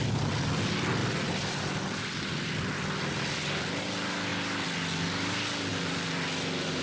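Modified pulling tractor's engines running at full power as it drags the brake sled down the track: a loud, dense engine sound whose note wavers and bends over the last few seconds of the pull. It stops abruptly near the end.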